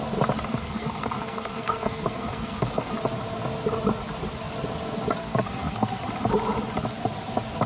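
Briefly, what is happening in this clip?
Underwater ambience picked up by a camera underwater: a steady low hum with frequent short crackling clicks and water movement.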